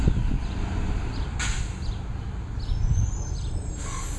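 Rear-loader garbage truck's engine rumbling low and steady as it pulls slowly away, with two short hisses, about one and a half seconds in and near the end, and birds chirping.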